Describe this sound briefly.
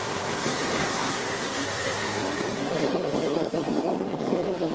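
Motorboat engine running steadily under way, with wind buffeting the microphone and water rushing past the hull of a rigid inflatable boat.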